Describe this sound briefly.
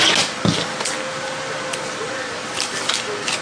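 Plastic top-loader card holders handled and set down on a table: a scattering of sharp clicks and taps.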